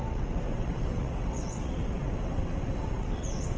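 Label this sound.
bird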